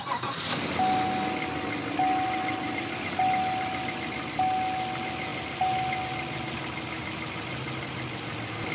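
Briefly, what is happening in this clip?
First start of a 2014 Chevrolet Silverado's rebuilt V8 after an AFM/DOD delete with a stage 1 cam: the engine catches at once and settles into a steady idle.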